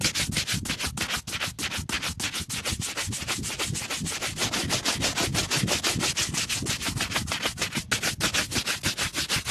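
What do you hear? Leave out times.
Bristle shoe brush rubbed rapidly back and forth over a polished black leather boot in quick, even strokes, buffing it to a shine.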